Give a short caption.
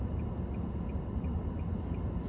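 Steady low rumble inside a car waiting at a traffic light, with cross traffic passing in front.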